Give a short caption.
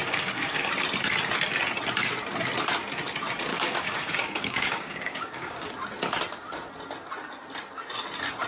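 Marbles rolling and clattering through a plastic building-block marble run: a continuous rattle that swells and fades, with frequent sharp clicks as balls drop onto and knock along the tracks.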